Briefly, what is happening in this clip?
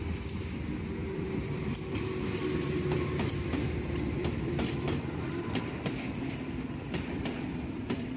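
A CC 201 (GE U18C) diesel-electric locomotive comes closer and passes.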